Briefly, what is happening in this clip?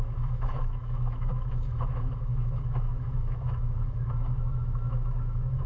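Mariner 20 hp outboard motor on a small river cruiser running steadily at cruising speed: a constant low drone with a faint steady hum above it.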